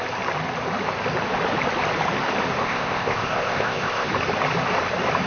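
Steady, even rush of flowing stream water below a waterfall.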